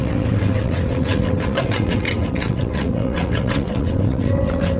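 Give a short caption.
A wedge of Parmigiano-Reggiano rubbed quickly back and forth on a flat metal hand grater, giving a faint, rapid run of rasping grating strokes.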